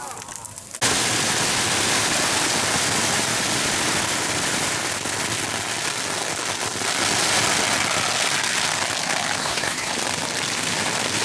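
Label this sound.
firecrackers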